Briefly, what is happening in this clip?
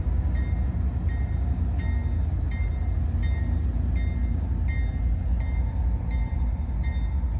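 WNY&P diesel-electric locomotives running past with a heavy, steady low engine rumble.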